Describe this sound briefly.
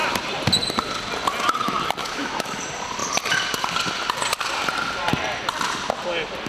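Pickleball paddles hitting the plastic ball, a string of short sharp pocks scattered irregularly from play on several courts, over a steady babble of players' voices in a large indoor hall.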